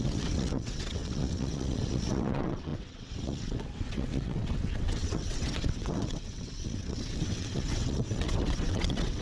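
Wind rushing over an action camera's microphone, mixed with the clatter of a mountain bike rolling over a rocky trail, its chain and parts rattling. The noise eases briefly about three seconds in.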